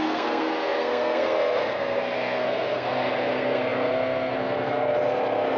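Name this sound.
muscle car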